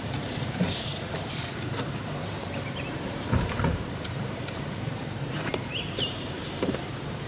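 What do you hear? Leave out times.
Steady high-pitched drone of an insect chorus, with scattered short chirps and a few sharp clicks or knocks.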